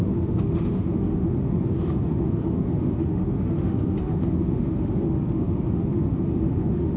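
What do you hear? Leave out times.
Steady low rumble of engine and air noise inside the cabin of a Boeing 737 MAX 9 in flight, from its CFM LEAP-1B turbofans and the airflow over the fuselage. It holds an even level and pitch throughout.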